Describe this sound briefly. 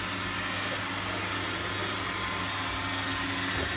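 iRobot Roomba 871 robot vacuum running across a flat-woven rug: a steady hum from its vacuum motor and rollers.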